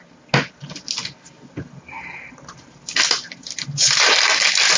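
A foil trading-card pack wrapper crinkling and tearing as it is opened by hand. There is a short rustle about three seconds in, then a longer spell of crinkling near the end. A single click comes about half a second in.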